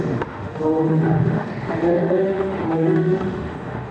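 A man talking over a showground public-address loudspeaker, with a stallion neighing about two seconds in.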